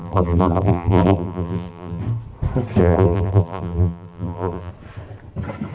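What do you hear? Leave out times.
Wet/dry shop vacuum running, its hose sucking the leftover water out of a toilet tank in uneven surges.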